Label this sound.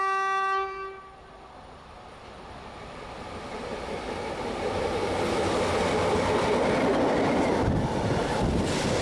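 freight train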